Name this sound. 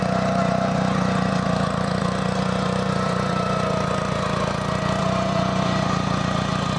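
walk-behind tractor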